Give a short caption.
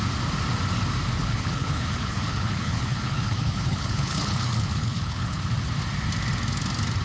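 Motorcycle engine idling close by, amid the steady hum of other motorcycles and cars waiting in traffic.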